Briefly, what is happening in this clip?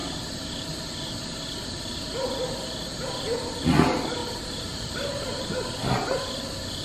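Cattle mooing.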